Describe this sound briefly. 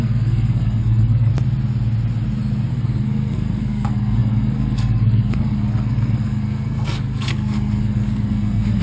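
A steady low mechanical hum.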